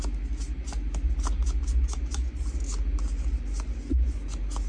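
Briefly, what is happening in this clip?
Foam ink blending tool dabbed and rubbed over the edges of a small piece of paper, a run of many small clicks and paper rustles, with a few dull thumps against the craft mat; a steady low hum underneath.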